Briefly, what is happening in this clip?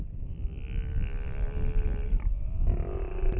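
Steller sea lion pup calling.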